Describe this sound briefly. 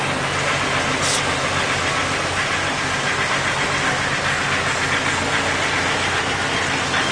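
Narrowboat's diesel engine ticking over at low speed with a steady, even beat.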